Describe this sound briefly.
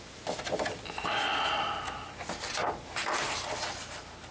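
Paper pages of a coloring book being turned by hand: soft rustling.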